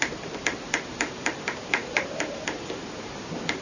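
Pencil tip ticking in quick light strokes, about three to four a second, against a keyboard's key-contact circuit board, then a pause and one last tick near the end. Pencil graphite is being rubbed onto faded contact lines to restore failing key contacts.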